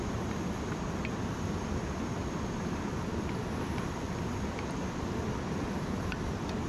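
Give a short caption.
Steady rushing of a river running over rocks, with a few faint clicks of a wooden spoon stirring in a cast-iron skillet.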